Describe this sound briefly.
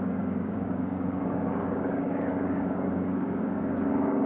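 Light helicopter flying low overhead.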